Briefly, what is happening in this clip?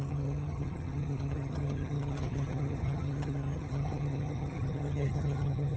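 Steady low engine and road rumble of a moving vehicle, heard from inside it.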